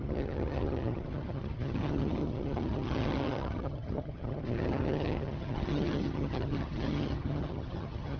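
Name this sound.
skis on snow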